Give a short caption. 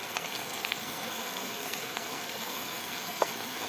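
Potatoes deep-frying in a pan of hot oil.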